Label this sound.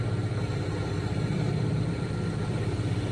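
lathe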